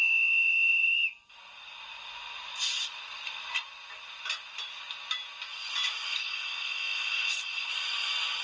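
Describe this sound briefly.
Sound decoder of a model ČD class 151 electric locomotive playing through its small speaker.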